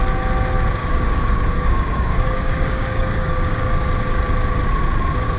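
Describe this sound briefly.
VW Mk4 2.0L four-cylinder engine running.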